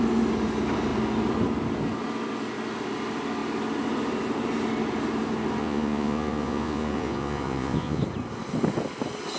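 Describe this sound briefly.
Diesel engines of a Hyundai 210LC-9 crawler excavator and a Volvo articulated dump truck running steadily as the excavator's hydraulics swing and dump loads of sand, with a few sharp knocks.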